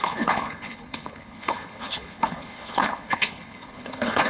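Handball rally on a one-wall court: sharp slaps of the ball off bare hands and the wall, about seven in all, unevenly spaced, with short squeaks near the end.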